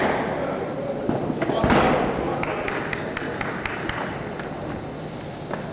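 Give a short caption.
Weightlifting competition hall ambience: indistinct voices over a steady background, broken by scattered sharp thuds and knocks.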